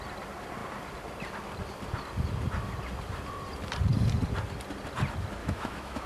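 Horse's hoofbeats at a canter on a soft arena surface: irregular dull thuds and knocks, the loudest about halfway through.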